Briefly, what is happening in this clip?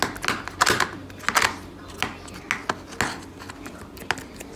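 Sticky slime being squeezed and poked by hand, giving sharp little clicks and pops.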